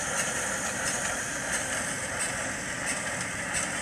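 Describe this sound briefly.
Preet tractor engine running with a tractor-drawn Preet small square baler working straw, a steady mechanical din with faint scattered knocks. It sounds thin and tinny, with no bass, as played back through a small loudspeaker.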